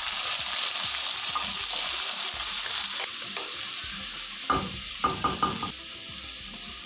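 Chopped onion sizzling loudly in hot oil in a kadai, just tipped in, the sizzle easing somewhat past halfway. A wooden spatula stirs and scrapes through the onions in several short strokes near the end.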